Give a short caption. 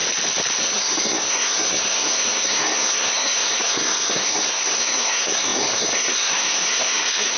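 Water rushing and spraying off a sailing catamaran's hull at speed: a steady hiss of spray with constant small splashes and crackles.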